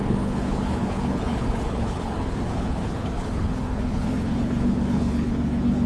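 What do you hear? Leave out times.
Car engine running with road noise, heard from inside the cabin of a moving car.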